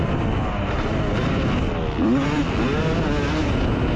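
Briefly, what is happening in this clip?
Yamaha YZ250 two-stroke motocross bike's engine revving hard, its pitch climbing in repeated rising sweeps over a loud, steady rush of noise.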